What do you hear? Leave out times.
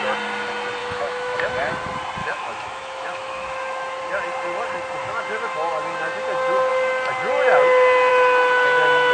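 Electric RC model plane's brushless motor and propeller whining overhead in flight. The pitch holds fairly steady, rising and falling slightly as the throttle changes.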